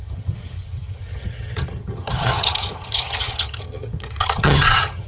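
Rustling and crinkling, with a few light clicks and a louder burst of rustling near the end.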